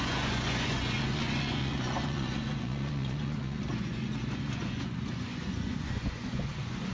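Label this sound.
small engine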